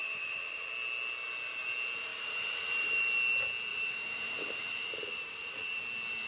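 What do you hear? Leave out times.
Electric hand mixer running steadily, its beaters creaming butter, shortening, sugar and egg in a stainless steel bowl, with a high steady motor whine.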